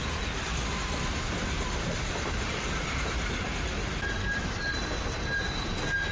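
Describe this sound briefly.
Covered hopper cars of a freight train rolling past on jointed track, wheels rumbling on the rails.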